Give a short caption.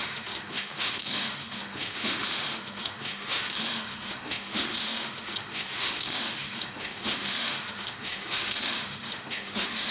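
Hexagonal wire mesh (chicken wire) weaving machine running: continuous metallic clicking and clatter as the wires are twisted.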